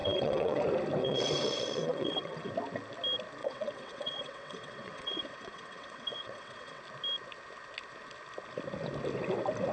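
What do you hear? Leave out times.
Scuba diver breathing through a regulator underwater: a short hiss of each inhalation.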